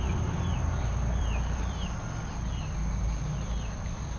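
Steady high-pitched chorus of insects, with a short falling chirp repeated roughly every half second over a low rumble.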